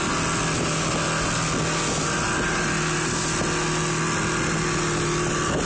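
Outboard motor on a small motorboat running at a steady speed, with a constant engine tone and water rushing past the hull.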